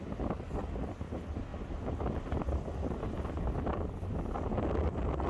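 Wind buffeting the microphone on the open deck of a moving ferry, over a low, steady rumble from the ship.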